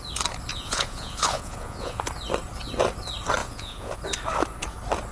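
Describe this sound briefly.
Close-up eating sounds: a person sucking babylon snails out of their shells and chewing.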